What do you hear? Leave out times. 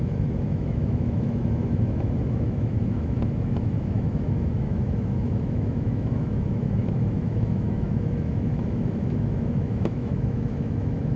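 Airbus A380's Rolls-Royce Trent 900 turbofans at climb power, heard inside the cabin over the wing: a steady, loud engine noise with a low hum running through it.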